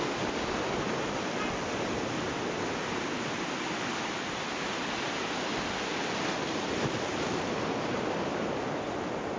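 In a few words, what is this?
ocean waves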